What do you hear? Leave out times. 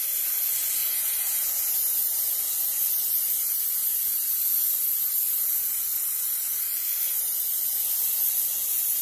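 Steam cleaner jet hissing steadily without a break, a high hiss of even loudness.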